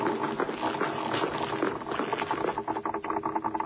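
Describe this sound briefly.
A mechanical rattling: a fast run of clicks over a steady hum.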